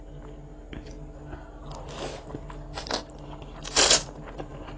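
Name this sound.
noodle slurping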